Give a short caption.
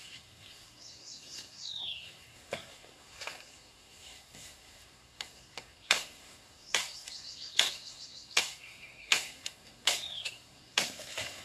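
Forest birds calling.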